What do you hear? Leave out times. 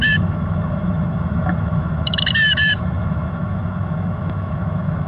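Black-capped chickadee calling.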